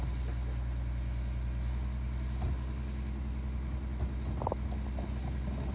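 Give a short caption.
Mack rear-loader garbage truck's diesel engine running at idle, with sharp metal clanks as cans are banged against the hopper.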